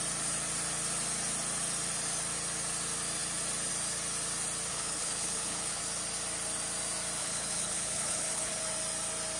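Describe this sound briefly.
Portable band sawmill's gas engine running steadily.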